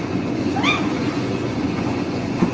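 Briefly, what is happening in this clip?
Ragdoll kittens mewing: two short, high calls that rise in pitch.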